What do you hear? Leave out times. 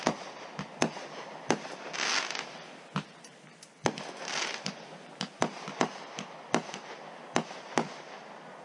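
Aerial fireworks going off.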